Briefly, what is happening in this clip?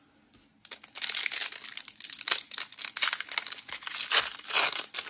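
Foil wrapper of a Pokémon trading-card booster pack crinkling and tearing as it is ripped open by hand.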